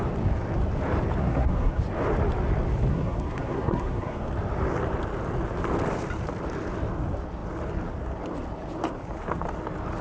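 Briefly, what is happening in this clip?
Trek Fuel EX 9.8 27.5+ full-suspension mountain bike being ridden down a rough dirt trail: fat tyres rolling over dirt, wind on the microphone and the bike rattling. Sharp knocks come over the bumps.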